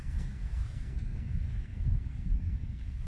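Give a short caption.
Wind rumbling on the microphone, with faint voices in the background and no distinct firework bangs.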